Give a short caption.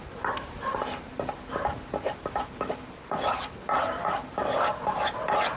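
Wooden spatula scraping and knocking against a metal pot as thick white sauce is scraped out onto macaroni in a baking tray: irregular clicks and knocks.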